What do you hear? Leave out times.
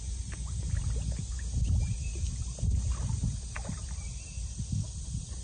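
Steady low wind rumble on the microphone, with scattered faint small pops and splashes at the water's surface.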